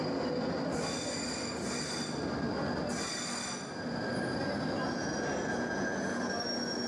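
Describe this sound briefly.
London Underground 1995 Stock train braking into a platform.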